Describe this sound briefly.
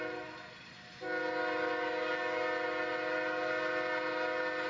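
BNSF GE ES44AC locomotive's multi-chime air horn sounding the grade-crossing signal: long, long, short, long, the last blast held on as the engine reaches the crossing.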